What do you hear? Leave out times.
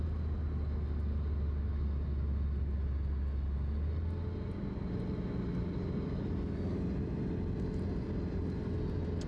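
Steady road and engine noise of a car travelling at highway speed, heard from inside the cabin.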